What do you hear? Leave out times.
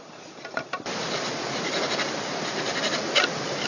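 A knife working on green bamboo.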